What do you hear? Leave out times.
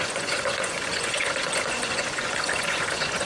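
Freshly made apple juice pouring through two stacked sieves into a container: a faint, steady trickle with scattered small drips.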